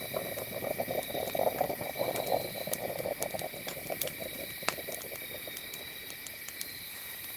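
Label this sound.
percolator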